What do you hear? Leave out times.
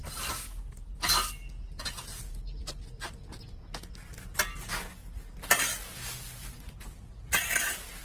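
A metal-tined rake dragging dry leaves and twigs across concrete pavement: irregular rustling strokes with the tines scraping and clinking on the concrete.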